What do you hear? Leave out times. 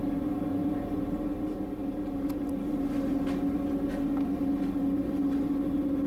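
A steady low hum whose pitch sags slightly.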